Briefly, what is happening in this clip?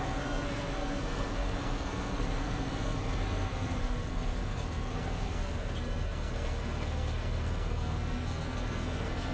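Truck's diesel engine running under load on an uphill climb, heard from inside the cab.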